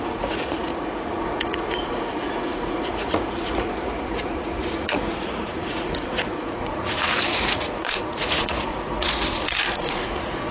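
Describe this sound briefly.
Irregular clicks, knocks and metallic clatter of a Willcox & Gibbs hand-crank sewing machine being handled and tipped on its wooden base, with no steady cranking rhythm.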